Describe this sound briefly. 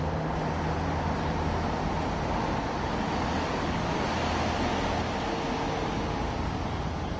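Steady drone of running machinery with a low hum, continuous throughout.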